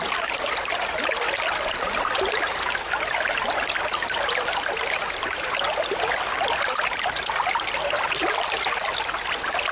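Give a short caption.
Dental suction tip drawing irrigating fluid and air out of an opened tooth during root canal treatment: a steady, wet, crackling hiss.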